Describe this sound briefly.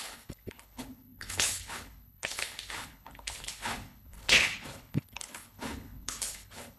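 Crunchy slime being stretched, folded and pressed by hand, giving irregular crackles, clicks and pops. A few are much sharper pops.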